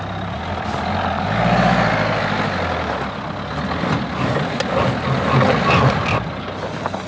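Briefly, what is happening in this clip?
Dacia Duster 4x4 engines running under load off-road.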